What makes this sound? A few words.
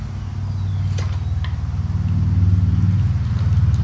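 engine hum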